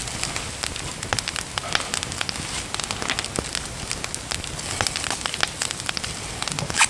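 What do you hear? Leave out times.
Wood campfire crackling, with many irregular sharp pops and snaps.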